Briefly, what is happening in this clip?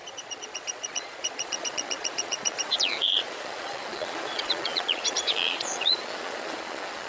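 Small songbird singing.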